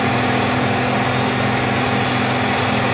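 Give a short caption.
Caterpillar 320C excavator's diesel engine running steadily with a level drone while it pours out heavy smoke.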